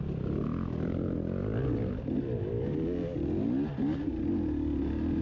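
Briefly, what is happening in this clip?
Dirt bike engine revving up and down continuously as the throttle is worked through the trail.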